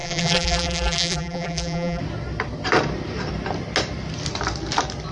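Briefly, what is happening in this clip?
Hands handling a circuit board and its small metal parts on a wooden workbench.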